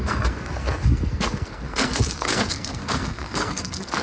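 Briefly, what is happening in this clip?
Irregular footsteps on gravel, over a low rumble.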